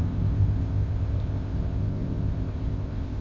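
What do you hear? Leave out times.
Low, steady rumble of a Hyundai HB20 1.6 automatic on the move, heard from inside the cabin.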